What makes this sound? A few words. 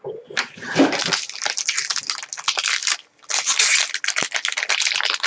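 foil wrapper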